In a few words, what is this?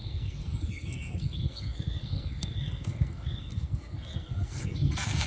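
plastic bag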